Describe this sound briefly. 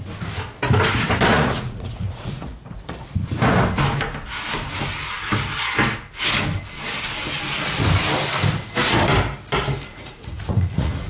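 A long-handled peel and metal bread tins knocking and scraping in the mouth of a wood-fired oven, with clanks from the oven's metal door: an irregular run of sharp knocks and clatters with scraping between them.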